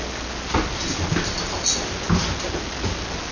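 A puppy playing with a sock on carpet: soft scuffling and the patter of paws, with a few light thumps, the sharpest about one and a half seconds in.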